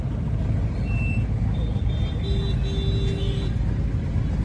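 Steady low engine and road rumble heard inside a car's cabin in slow, jammed city traffic. About halfway through another vehicle's horn beeps twice, a short beep and then a longer one.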